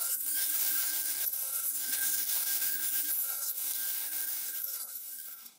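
Table saw running as plywood pieces are crosscut on its sled, the motor's pitch dipping briefly a few times as the blade bites into the wood. The saw's sound dies away near the end.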